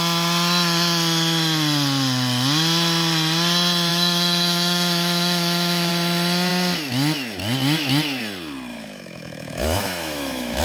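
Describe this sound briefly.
Husqvarna 365 two-stroke chainsaw running at full throttle while cutting through a log.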